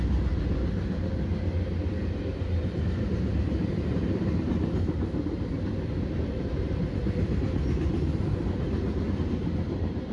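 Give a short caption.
Norfolk Southern freight train's coal hopper cars rolling past at a grade crossing.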